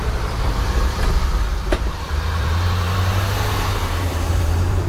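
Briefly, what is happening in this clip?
Road traffic driving over a railroad grade crossing.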